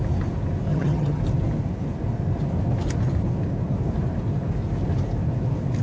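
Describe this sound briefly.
Steady low rumble of a moving car heard from inside the cabin: engine and tyre noise while driving slowly on a snow-covered road.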